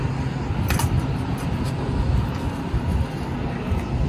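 A steady low engine hum over even background noise, with one sharp click about half a second in.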